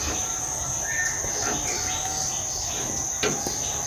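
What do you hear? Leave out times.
Crickets chirping steadily in the background, with a few faint scattered clicks and taps as rubber beading is pressed by hand onto the metal rim of a three-wheeler's rear window opening.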